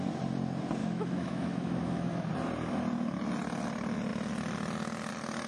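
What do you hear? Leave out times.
Racing go-kart engines running together in a steady drone, their pitch shifting a little as the karts go round.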